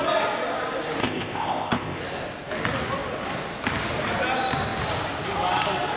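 Basketball bouncing on a hardwood gym floor during play: several sharp bounces about a second apart, with players' voices in the background.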